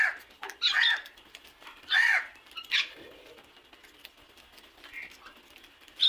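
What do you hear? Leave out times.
A flock of house crows cawing, many short harsh calls coming in irregular clusters, with quieter calls in between.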